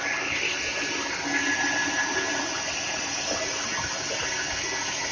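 Handheld hair dryer running steadily on the dog's wet coat: an even rush of air with a thin steady whine over it.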